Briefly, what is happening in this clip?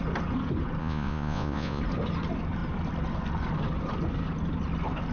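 Boat outboard motor idling steadily, a low even hum, with a few light clicks.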